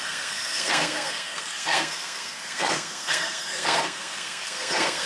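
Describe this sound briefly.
Narrow-gauge steam locomotive #168, a 4-6-0, working steam.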